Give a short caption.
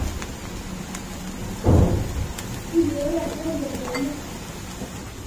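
Cooking utensils knocking against a nonstick frying pan as chilli powder is sprinkled over ivy gourd fry and stirred in with a wooden spatula.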